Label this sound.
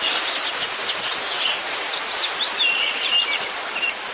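bird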